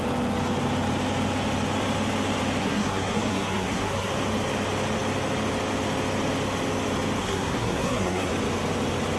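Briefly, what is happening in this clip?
Powerboat engines running flat out, a loud steady drone.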